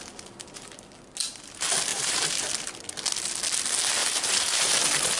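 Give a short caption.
Clear plastic bag crinkling and rustling as a wrapped cloth banner is handled and pulled from it, in several long stretches with short pauses between.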